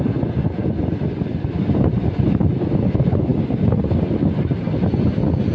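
ER2K electric multiple unit running along the line, heard from inside the carriage: a steady low rumble of the moving train.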